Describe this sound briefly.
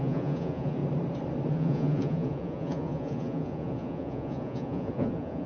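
JR Central KiHa 85 series diesel railcar heard from inside the passenger car as it runs slowly into a terminal platform.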